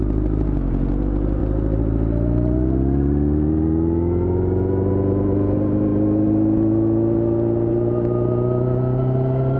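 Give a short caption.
Suzuki GSX-R1000's inline-four engine running under way, heard from the rider's seat.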